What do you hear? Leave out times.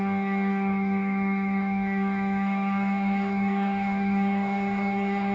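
Motor and propeller of a SkyFly Max radio-controlled model plane, heard from its onboard camera, running with a steady, loud hum as the plane takes off and climbs.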